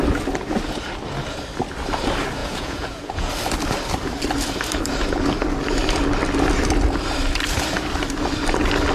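Mountain bike rolling along a dirt and gravel trail: many small rattles and clicks from the bike and loose stones over a steady hum.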